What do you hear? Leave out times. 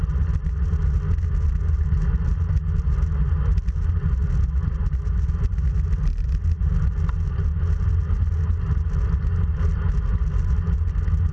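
Wind rushing over a handlebar-mounted GoPro's microphone on a road bike riding at speed: a loud, steady low rumble, with the tyres rolling on asphalt beneath it.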